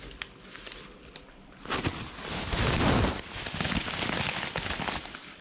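Crinkling and crackling of a food wrapper as a Chinese rolled pancake is handled and bitten into, with a louder rustle about two and a half seconds in.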